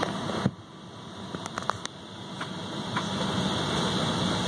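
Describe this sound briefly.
Airliner cabin noise: the steady drone of the jet engines and rushing air, heard inside the passenger cabin.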